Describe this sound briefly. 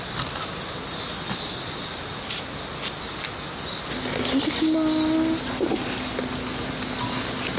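Insects chirring in a steady, unbroken high-pitched drone.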